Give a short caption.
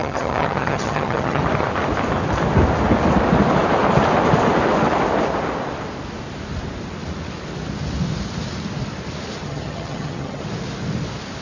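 Hail and rain drumming on a yurt's fabric roof in a hailstorm.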